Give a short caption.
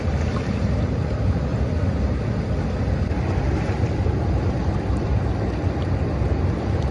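Wind buffeting the microphone: a steady low rushing noise with a few faint ticks.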